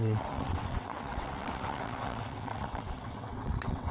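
A man's laugh trails off in the first half second, then a van's engine runs with a low steady rumble on the gravel road ahead. Small knocks come from a flopping camera gimbal, one sharper knock near the end.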